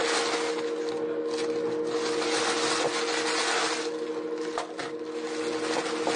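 Plastic bag crinkling and rustling as frozen corn cobs are pulled out of it, with one sharp clink about four and a half seconds in as a cob is set down on a stainless steel steamer basket. A steady low hum runs underneath.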